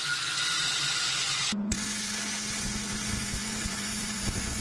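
An angle grinder grinds a steel horn-mounting bracket for about the first second and a half. It cuts off abruptly, and then an electric welder's arc crackles and hisses over a steady low hum.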